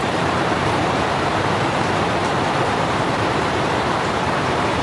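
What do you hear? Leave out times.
Steady rainfall: an even hiss of falling water with no single drops or other events standing out.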